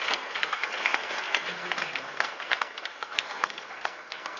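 Audience applauding: many people clapping at once, the claps overlapping in a steady, even din.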